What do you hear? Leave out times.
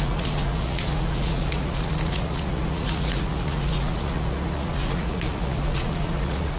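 Paper being handled and creased.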